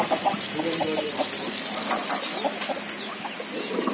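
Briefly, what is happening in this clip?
Domestic turkeys calling.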